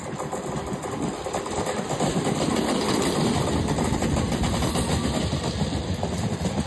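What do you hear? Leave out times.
Class 313 electric multiple unit passing close by.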